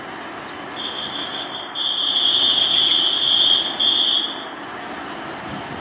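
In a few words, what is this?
tone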